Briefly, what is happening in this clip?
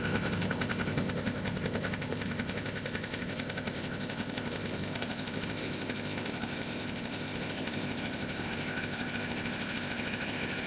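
Kubota walk-behind two-wheel tractor's single-cylinder diesel engine running steadily under load as it pulls a disc plow through wet paddy soil.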